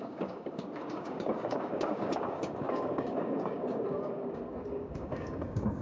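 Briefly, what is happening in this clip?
GWR pannier tank steam locomotive 1369 passing slowly with its coaches, its wheels clicking in an even rhythm over the rail joints and points, growing louder as it comes close.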